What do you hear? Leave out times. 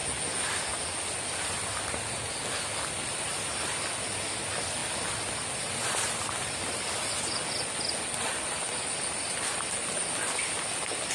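Night insect chorus: a steady high-pitched trill throughout.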